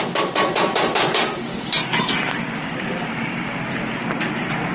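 Rapid sharp metallic clacks of a hibachi chef's metal spatula on the griddle and bowl, about four a second, stopping after about a second and a half. Then eggs and rice sizzle steadily on the hot flat-top griddle.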